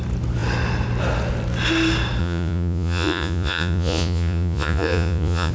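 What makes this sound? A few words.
breathing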